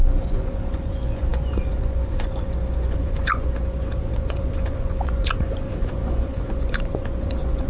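Close-miked chewing of soft red dragon fruit flesh: scattered wet mouth clicks and smacks. There is a louder low bump just after the start, over a steady faint hum.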